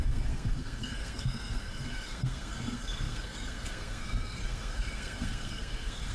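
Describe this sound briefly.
Small bells on the umbrella finials of Burmese stupas tinkling faintly in the breeze, a scatter of high ringing notes, over a low rumble and thumps on the microphone.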